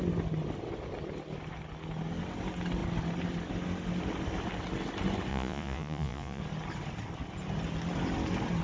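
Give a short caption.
Side-by-side off-road vehicle's engine running on a rocky dirt trail, its note stepping up and down between two pitches as the throttle changes, over a rough rumble from the uneven ground.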